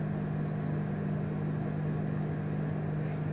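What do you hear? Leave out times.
Samsung microwave oven running, a steady low hum.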